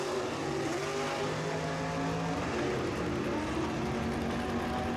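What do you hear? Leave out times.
V8 gasser drag cars, a 1957 Chevy and a Chevy II Nova, revving loudly at the starting line and launching down the strip. The engine pitch climbs again and again as they accelerate through the gears.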